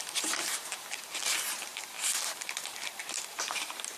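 Rubber hatch weatherstrip seal being pressed by hand onto the edge of a third-gen Camaro's hatch opening. It makes irregular soft rustles and small clicks as the hands work it along.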